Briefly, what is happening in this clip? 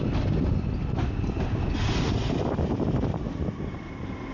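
Regional electric passenger train running past on the station tracks, its wheels clattering over rail joints and points, with a faint whine falling in pitch as it goes by.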